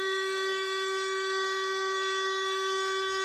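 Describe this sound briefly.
Civil-defence siren sounding the Austrian 'Warnung' (warning) signal as a test: one loud, steady, unbroken tone that neither rises nor falls. This is part of the three-minute continuous tone that warns of an approaching danger.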